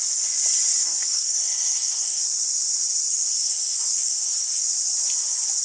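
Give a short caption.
A steady, high-pitched insect chorus buzzing.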